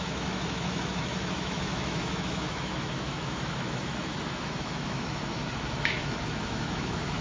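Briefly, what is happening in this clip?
Home-built flywheel machine driven by an electric motor, running steadily with a low hum.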